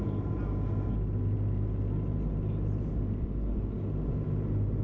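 Engine of a small passenger ferry, a converted lifeboat, running steadily under way, a constant low drone with wind and rushing water over it on the open deck.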